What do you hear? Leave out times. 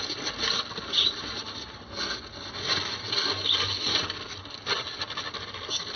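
Kittens' claws scratching and scrabbling on cardboard as they clamber against the sides and rim of the box: a dense, irregular patter of small scrapes and taps.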